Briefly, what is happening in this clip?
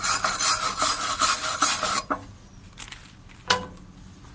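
A hand tool scrubbed rapidly back and forth over stick-welded steel beads, cleaning the welds.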